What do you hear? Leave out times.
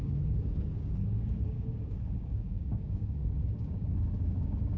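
City street traffic noise.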